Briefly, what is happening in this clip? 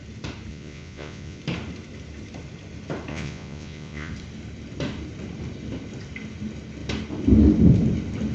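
Steady rain with individual drops tapping now and then.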